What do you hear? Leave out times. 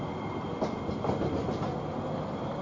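Iyotetsu streetcars: a red 5000-series low-floor tram's electric motors whine as it draws past.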